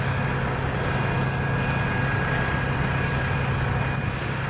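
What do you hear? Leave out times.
Heavy diesel truck engines running steadily with a low hum, the sound of semi and tow trucks at work in snow.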